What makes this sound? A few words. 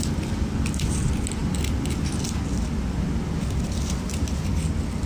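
palm fibres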